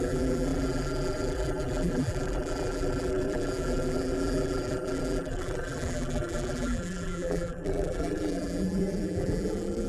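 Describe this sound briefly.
Yamaha RX-King's two-stroke single-cylinder engine with a B2M racing exhaust, heard while riding.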